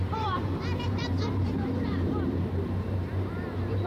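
Children's voices calling out across a football pitch, in short shouts at scattered moments, over a steady low hum.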